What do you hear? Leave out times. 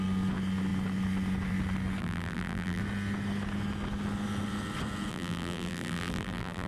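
Mariner 40 hp two-stroke outboard motor running under load at a steady speed, a loud, even drone that holds its pitch.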